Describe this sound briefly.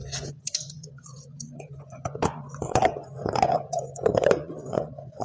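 Dry white clay chunks clicking and rustling in a plastic tub as a hand picks through them.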